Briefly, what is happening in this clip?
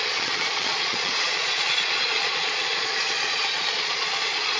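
Indian Railways passenger train's coaches passing close by: steel wheels running on the rails, a loud, steady noise throughout.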